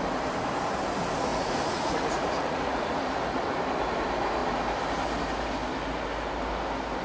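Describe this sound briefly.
Freight train cars rolling past, a steady loud noise of wheels on rail.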